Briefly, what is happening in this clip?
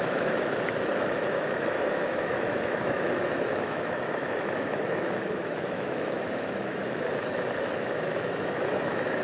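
Motor scooter riding along a street.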